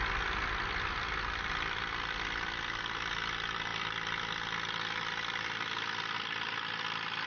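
Tractor engines and a trailed forage harvester running steadily as they cut grass for silage, heard as a low, even hum.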